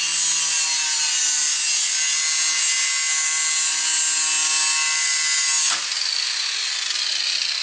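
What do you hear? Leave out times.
Corded angle grinder cutting through the sheet-steel casing of a microwave oven: loud grinding over the motor's whine.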